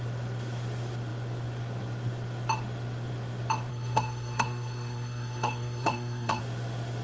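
Lenovo ThinkPad T460 power-on beep code: short, identical beeps in a 1-3-3-1 pattern, one beep, a pause, three beeps, a pause, three beeps, then a final single beep right at the end. On ThinkPads this pattern is a memory error code, and memory is the first suspect here.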